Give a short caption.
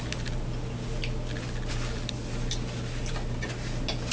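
Eating at a table: scattered small clicks and taps of cutlery on a plate along with chewing, over a steady low hum.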